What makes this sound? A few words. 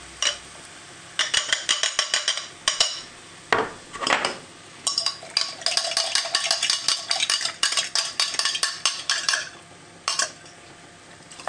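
fork stirring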